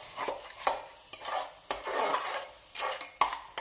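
Steel spatula stirring and scraping frying masala paste in an aluminium pressure cooker, with a few sharp clinks of metal on the pot.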